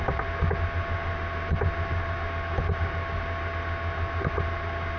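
Computer mouse clicking, a few single and paired clicks spread over several seconds, over a steady electrical hum.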